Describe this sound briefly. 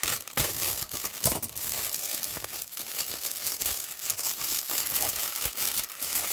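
Packaging crinkling as it is handled and unwrapped by hand, in long stretches broken by a few brief pauses.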